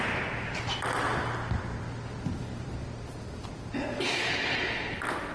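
Table tennis ball bouncing: a sharp click with a short echo at the start and another about a second in, then a couple of faint ticks. About four seconds in comes a short hiss that fades, and one more click follows near the end.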